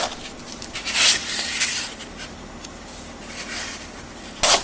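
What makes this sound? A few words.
packaging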